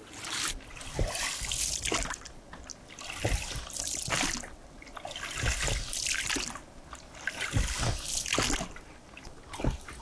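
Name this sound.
oars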